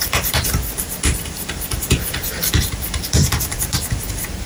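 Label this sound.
dough pressing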